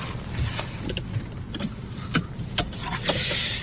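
Inside a Honda car's cabin: a low steady rumble with scattered light clicks and knocks, and a brief hiss about three and a half seconds in.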